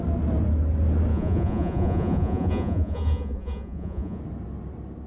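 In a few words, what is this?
bus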